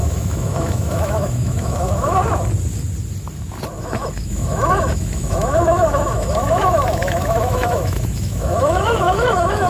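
Electric motor and gear train of an RGT EX86100 V2 RC crawler whining under load as it climbs over rocks, the pitch wavering rapidly up and down with the throttle. The whine drops away for about a second around two and a half seconds in and briefly again near the end, over a steady low rumble.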